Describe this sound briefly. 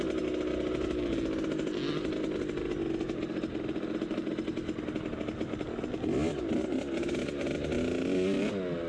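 Kawasaki dirt bike's engine running at speed under the rider, its revs climbing and dropping again and again as it accelerates and eases off.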